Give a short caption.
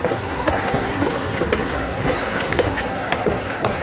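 Footsteps on the metal steps of a stopped escalator.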